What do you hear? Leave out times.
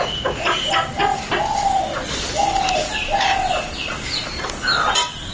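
Cochin bantam chickens calling: scattered clucks and chirps.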